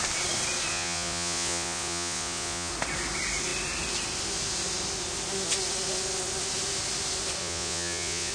Bees on a huge kiwi plant
A recording of a lot of beens harvesting a huge kiwi plant